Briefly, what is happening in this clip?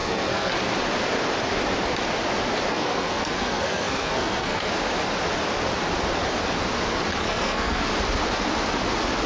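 A stream rushing steadily, a continuous even wash of water noise.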